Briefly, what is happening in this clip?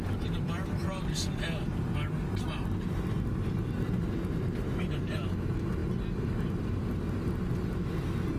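Car driving, heard from inside the cabin.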